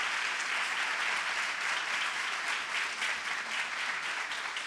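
Audience applauding, a steady clatter of many hands clapping that slowly fades toward the end.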